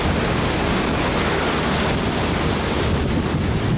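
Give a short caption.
Strong wind buffeting the microphone over the rush of the sea along a tall ship's hull as it sails fast under full canvas, a steady heavy rumble.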